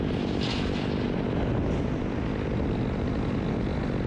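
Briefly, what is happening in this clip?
An engine runs steadily, a continuous low drone.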